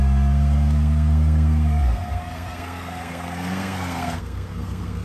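An off-road 4x4's engine runs loud and steady under load as it crawls up a rutted, muddy forest track, then drops off sharply a little over one and a half seconds in. A quieter engine sound continues after that, with a thin, slightly rising whine that stops about four seconds in.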